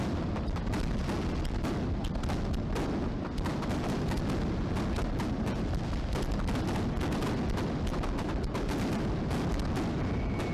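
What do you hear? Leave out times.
A rapid barrage of aerial firework shells launching and bursting, the booms and crackles overlapping almost without a break and very loud.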